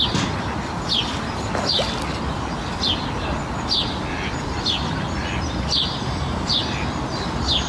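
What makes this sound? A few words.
bird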